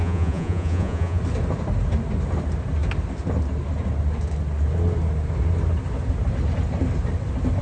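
Safari tour vehicle driving: a steady low engine and road rumble with a few sharp knocks.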